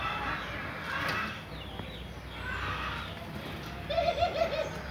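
Doves cooing: a short, rapidly pulsed coo about three and a half seconds in, with fainter high chirps from other birds earlier.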